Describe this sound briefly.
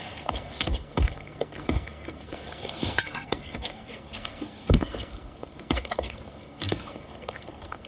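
Metal forks stirring and tapping inside ramen noodle cups, with irregular clicks and knocks, mixed with people chewing food.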